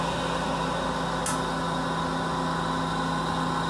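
Steady hum with an even hiss behind it from the lampworking bench, where the small glass-working torch is burning. One sharp little tick about one and a half seconds in.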